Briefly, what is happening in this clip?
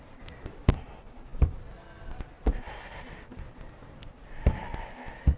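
Movement noise in a small room: about five irregular knocks and taps with soft rustling in between, as from hands being set down on the floor during plank arm taps.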